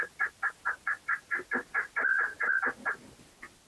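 A bird calling: a faint, rapid series of short chirps, about four or five a second, that stops about three seconds in.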